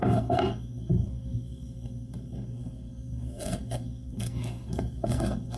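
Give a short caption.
Large kitchen knife cutting into a raw purple sweet potato on a cutting board.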